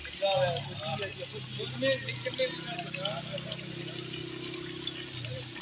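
Hot oil sizzling in a karahi as pieces of fish deep-fry over a wood fire, a faint steady hiss, with faint voices talking in the background.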